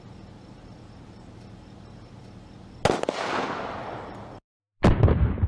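Handgun shots: one sharp shot about two and a half seconds in with a long fading tail, then two more shots near the end, about a second apart.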